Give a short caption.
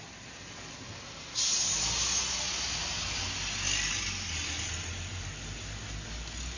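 Fuso dump truck running, heard from inside its cab as a steady rumble with road hiss.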